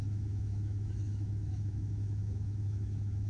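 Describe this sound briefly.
Turboprop airliner's engines and propellers heard from inside the passenger cabin: a loud, steady low drone.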